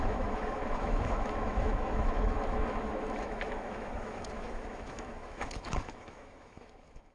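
Wind rushing over the microphone and rolling noise while riding an e-bike, with a faint steady whine underneath. A sharp click sounds about five and a half seconds in, and everything fades out over the last couple of seconds.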